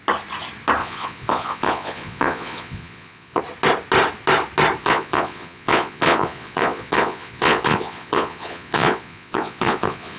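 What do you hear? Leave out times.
White chalk writing on a blackboard: a quick series of chalk taps and short scratches, stroke by stroke.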